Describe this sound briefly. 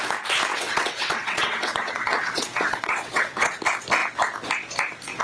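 Audience applauding.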